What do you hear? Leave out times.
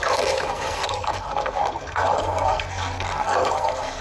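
Water pouring from a clay pot into a large clay pot.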